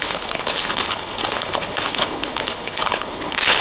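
A small bag of garden nutrients being picked up and handled, its bag crinkling faintly with scattered small clicks, and one louder rustle near the end.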